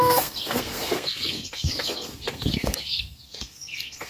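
Hens vocalizing: a drawn-out hen call ends in the first half-second, then soft chirps and scattered light taps and rustles from the hens pecking and scratching through greens and dry leaves.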